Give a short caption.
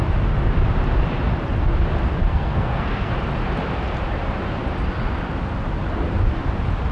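Jet airliner engines running at low taxi thrust on an airport apron.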